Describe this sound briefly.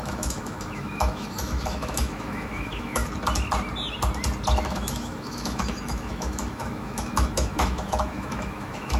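Typing on a Mac keyboard: quick, irregular key clicks throughout, with short bird chirps scattered in the background.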